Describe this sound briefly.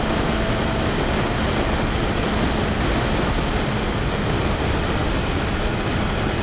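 BMW S1000RR inline-four sport-bike engine running at a steady cruise.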